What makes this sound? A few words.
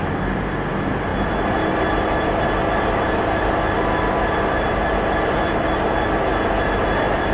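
diesel locomotive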